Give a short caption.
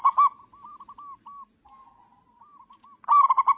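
Zebra dove (perkutut) singing.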